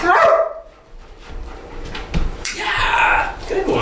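A German Shepherd dog barks once, loud and short, falling in pitch, just after the start. A sharp click comes later, followed by a longer voiced sound.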